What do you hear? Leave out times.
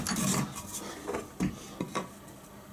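A Japanese pine board and a set square being handled on a workbench.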